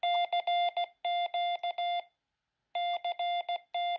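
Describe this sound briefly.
Quansheng UV-K5 handheld radio's CW sidetone.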